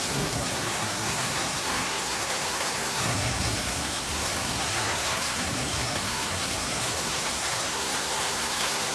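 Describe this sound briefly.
Steady rain falling on a corrugated metal roof, an even, dense patter.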